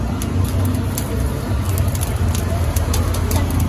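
Burning charcoal in a charcoal stove crackling, with scattered sharp pops at irregular intervals over a steady low rumble.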